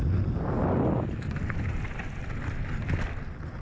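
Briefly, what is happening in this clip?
Wind rushing over the camera microphone at riding speed, surging louder a few times, over a Transition Sentinel V2 mountain bike's tyres rolling on loose dirt and rock. Short clicks and knocks come from the bike rattling over bumps.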